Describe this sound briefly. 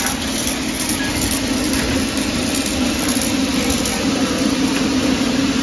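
Loaded shopping cart rolling over a concrete warehouse floor: a steady low rumble with a hum.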